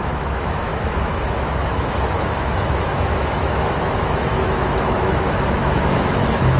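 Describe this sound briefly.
Steady rumble of outdoor motor-vehicle traffic, growing slowly louder.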